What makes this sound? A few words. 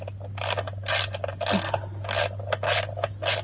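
ratchet wrench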